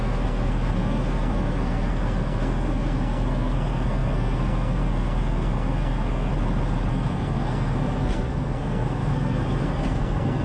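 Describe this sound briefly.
1997 International F-8200 truck tractor's diesel engine idling steadily, heard from inside the cab.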